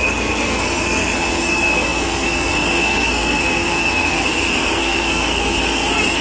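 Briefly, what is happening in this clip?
Old tractor engine running steadily under load, pulling a brim-full trailer of about two tonnes of earth, with a steady high whine over the engine note.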